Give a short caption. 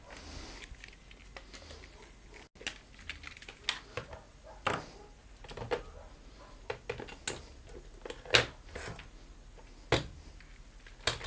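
Irregular sharp clicks and taps of small hand tools and phone parts being handled and set down on a workbench.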